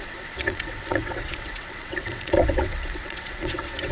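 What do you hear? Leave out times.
Underwater water noise heard through a camera mounted on a speargun near the surface.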